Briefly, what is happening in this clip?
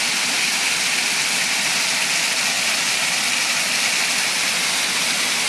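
Hailstorm.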